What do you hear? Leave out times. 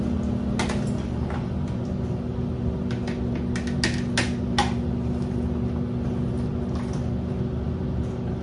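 Scattered light clicks and taps of a metal spoon and berries being set onto plastic plates, over a steady low hum.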